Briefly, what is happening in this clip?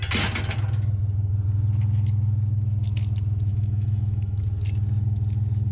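Pickup truck engine idling steadily.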